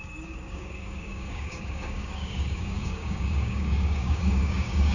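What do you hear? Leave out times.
Berlin U-Bahn F-series subway train.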